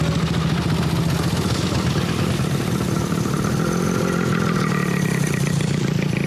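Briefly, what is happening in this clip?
Westland Lysander's Bristol Mercury radial engine running steadily on the ground at low power, with the propeller turning.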